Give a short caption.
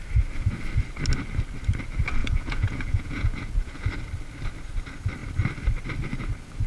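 Mountain bike rolling down a dry dirt trail: tyres running over the dirt and the bike rattling over bumps, with a few sharper knocks.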